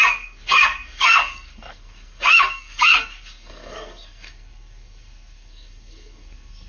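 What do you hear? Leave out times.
Black-and-tan puppy barking.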